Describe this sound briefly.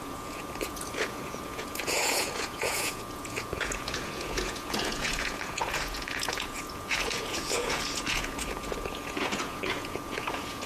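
A person chewing and crunching mouthfuls of animal style fries topped with crushed Xtra Hot Cheetos, close to the microphone, with many irregular sharp crunches. A faint steady whine runs underneath.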